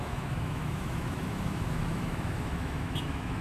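Road traffic at a busy junction: cars and a small pickup truck passing, a steady low rumble of engines and tyres. A brief faint high chirp comes a little after two and a half seconds in.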